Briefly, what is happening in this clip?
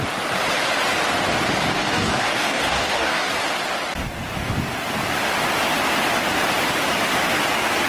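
River water rushing in high, muddy flow over a dam spillway and through white-water cascades: a steady, loud rush.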